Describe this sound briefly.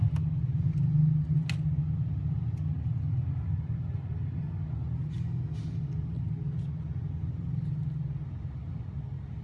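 Steady low rumble that slowly fades, with scattered light clicks and taps as a phone circuit board and a soldering iron are handled on a workbench.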